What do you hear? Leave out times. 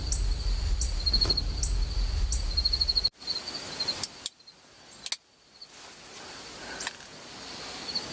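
Forest ambience: a steady, high, repeating chirping of insects or birds.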